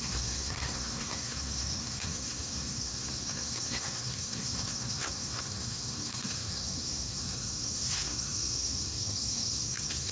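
A steady, high-pitched chorus of insects, with a handful of short sharp clicks scattered through it, the loudest a little after one and a half seconds in and about five seconds in.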